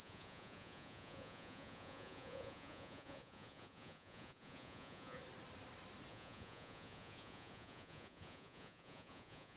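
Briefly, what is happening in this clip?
Insects droning steadily at a high pitch.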